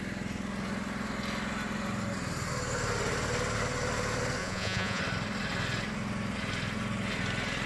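Small engine powering a mini monkey hoist, running steadily; its note grows a little louder and busier about one and a half to two and a half seconds in as the hoist is worked.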